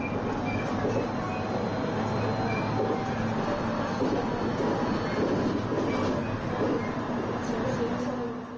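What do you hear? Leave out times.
Local train running, heard from inside the carriage: a steady rumble of wheels on the track with scattered sharp clicks over rail joints.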